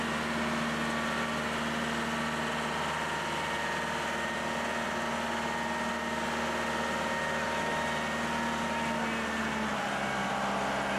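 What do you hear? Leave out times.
Electric forklift's hydraulic lift pump motor running under heavy load as the mast raises a 4,000 kg block.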